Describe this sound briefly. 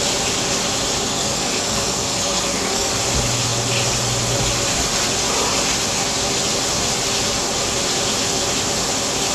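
Chicken breasts frying in oil in a skillet: a steady sizzle.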